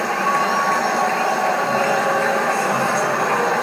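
Steady arena crowd noise from a hockey broadcast, heard through a television's speaker.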